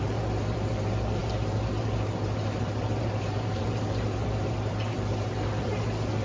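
Steady splashing of a small patio waterfall, with a low steady hum underneath.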